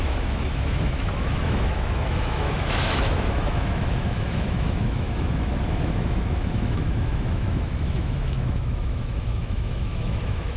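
Suzuki Grand Vitara driving off-road: a steady low rumble of engine and drivetrain, with wind buffeting the microphone. There is a short hiss about two and a half seconds in, and the noise grows louder just before the end.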